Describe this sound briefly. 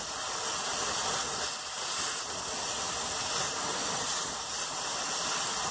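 Compressed air blown into a motorcycle front brake caliper to force out a stuck piston: a loud steady hiss, cut off briefly several times as the air is stopped and started again.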